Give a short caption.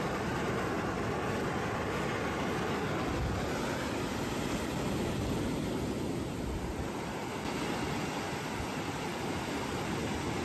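Steady rushing noise with no clear tone or rhythm, shifting abruptly in character a few times.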